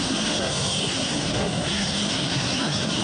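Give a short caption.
A slow freight train of steel mineral wagons and a brake van rolling past, with a steady rumble and rattle of wheels on the rails.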